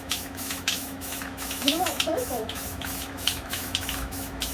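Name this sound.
spray can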